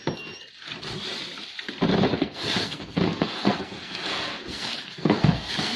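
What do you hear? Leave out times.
Cardboard shipping carton scraping and rustling as it is worked up off a plastic-wrapped dishwasher, with the plastic wrap crinkling and scattered knocks and scuffs, in several irregular bouts.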